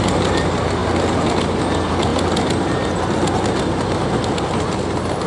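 Steady rumble of trains on the move, slowly fading, with faint scattered clicks.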